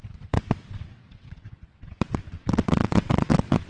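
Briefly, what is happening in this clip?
Fireworks display.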